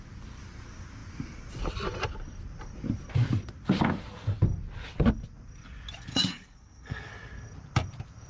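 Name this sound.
tool handling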